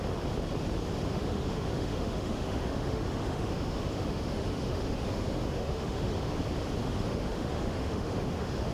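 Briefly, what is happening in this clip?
Loud, steady wind rumble buffeting an action camera's microphone in flight, with no change throughout.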